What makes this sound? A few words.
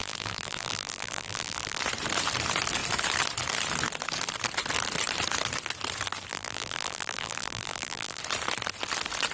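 rain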